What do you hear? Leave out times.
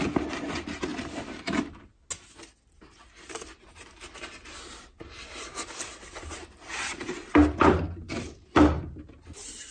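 A thin, flexible reflective sheet being handled, taped and rolled into a tube on a wooden table: irregular rustling and rubbing with several sharp knocks.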